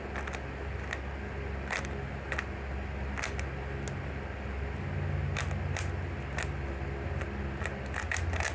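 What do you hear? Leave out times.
3x3 Rubik's cube being turned by hand during a solve: irregular sharp clicks and clacks as the layers are twisted, sometimes in quick runs of several, with short pauses between, over a faint steady low hum.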